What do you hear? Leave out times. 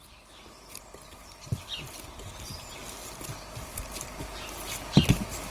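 Outdoor rural ambience with birds chirping throughout, under soft handling sounds of flour and dough being worked by hand in a glass bowl. A few sharp knocks stand out.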